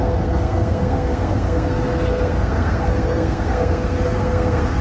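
Escalator running, a steady low mechanical rumble with a faint hum that comes and goes.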